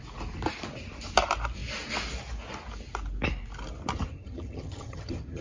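Irregular small clicks and knocks of a screwdriver and hands working at the plastic housing of a Wheelock Exceeder strobe to open it.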